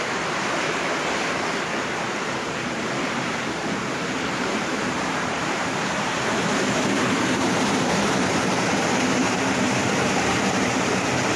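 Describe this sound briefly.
Muddy floodwater gushing into a house through a window and doorway and rushing across the flooded floor.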